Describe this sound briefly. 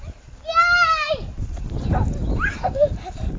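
Young children squealing and shrieking at play.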